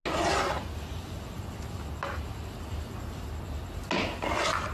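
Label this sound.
dishes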